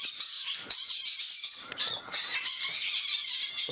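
Fennec fox giving a continuous high-pitched squealing chatter, mixed with scuffling and sharp little clicks.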